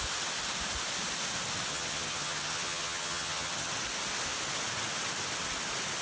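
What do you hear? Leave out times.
Waterfall and the stream below it splashing over rocks: a steady rushing hiss of falling water.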